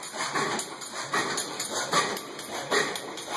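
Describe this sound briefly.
Old Superior stationary gas engine running at slow, steady speed.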